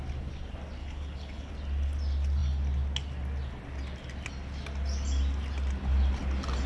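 A dog and a cat eating dry kibble off the ground, with scattered sharp crunching clicks of chewing. Beneath them runs a low, uneven rumble.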